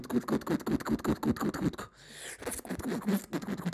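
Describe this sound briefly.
Solo beatboxing into a microphone: rapid mouth-made percussive hits mixed with pitched vocal sounds, broken by a few short pauses.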